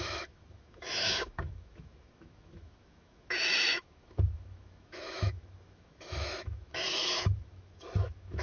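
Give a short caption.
Barn owl chicks giving their rasping, snore-like hissing calls, the begging call of barn owl nestlings.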